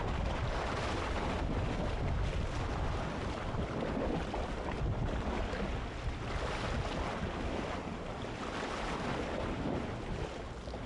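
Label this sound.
ocean waves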